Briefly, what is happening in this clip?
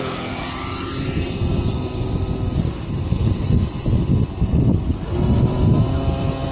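Nitro glow engine and rotor of a Thunder Tiger Raptor 90 G4 RC helicopter running, the engine note rising and falling with throttle.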